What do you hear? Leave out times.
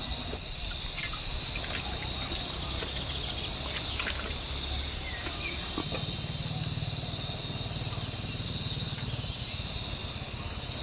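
A steady outdoor chorus of insects chirring, with a few sharp ticks.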